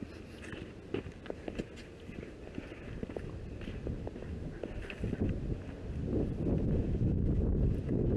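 Footsteps on a dirt driveway: scattered light clicks at first, then a low rumbling noise that grows louder over the last few seconds.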